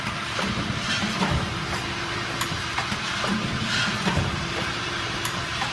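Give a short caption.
Automatic wire bucket-handle forming machine running.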